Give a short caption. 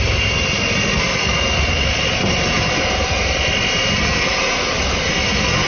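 Electric hand mixer running steadily, its beaters whirring through cake batter in a glass bowl, with a steady high whine from the motor.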